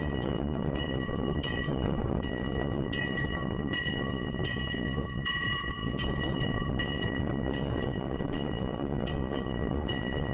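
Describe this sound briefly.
Church bells ringing at close range.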